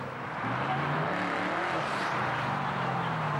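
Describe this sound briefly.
Mercedes-Benz SLR McLaren's supercharged V8 running at low revs.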